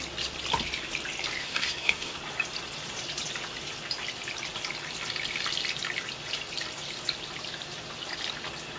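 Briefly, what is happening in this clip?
Tap water running steadily from a kitchen faucet's flexible hose onto hands rinsing and rubbing squid, with scattered sharp clicks and splashes from handling the wet squid.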